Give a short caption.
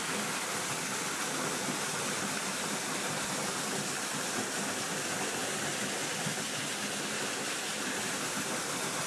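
Waterfall: falling water making a steady, even rush that does not change.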